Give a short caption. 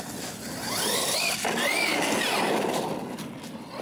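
Losi LMT radio-controlled monster truck's electric motor and drivetrain whining in repeated throttle bursts, the pitch rising and falling as it speeds up and slows, running on a 2S battery.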